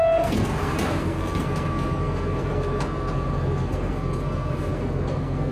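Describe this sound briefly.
Diesel railcar running at the platform.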